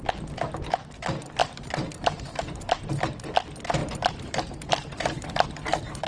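Draft horse's hooves clip-clopping in a steady rhythm, about three strikes a second, over a low steady rumble.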